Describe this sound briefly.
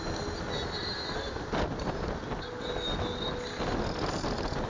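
Steady rush of wind and road noise from a scooter riding through traffic, with faint engine tones and passing trucks mixed in.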